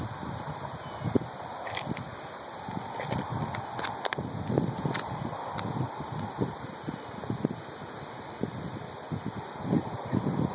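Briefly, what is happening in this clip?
Wind buffeting a phone microphone in irregular gusts.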